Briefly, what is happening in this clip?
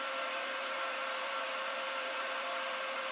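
A small motor running steadily, an even hiss with a constant whine, broken by three short sharp clicks.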